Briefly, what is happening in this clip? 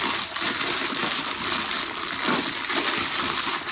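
Clear plastic product packaging and a cardboard box being handled and pushed together: a continuous crinkling rustle with many small clicks as packed items are forced back into the box.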